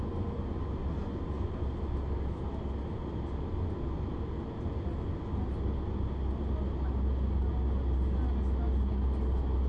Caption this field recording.
Silent travelling with the tram in Cologne.